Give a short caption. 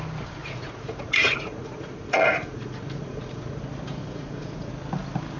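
Kitchen clatter at a food stall: metal utensils knocking and clinking against pots, pans and dishes in scattered, irregular strikes, a handful of them louder clanks, over a low steady background noise.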